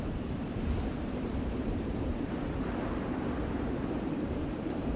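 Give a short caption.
Steady rain in a storm soundscape.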